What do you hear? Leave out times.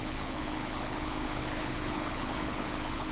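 Subaru Legacy B4 2.0GT's turbocharged EJ20 flat-four idling steadily, heard at the twin tailpipes.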